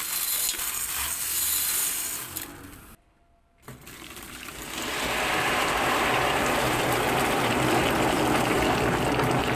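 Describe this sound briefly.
Water pouring into a plastic tub in two long, steady pours.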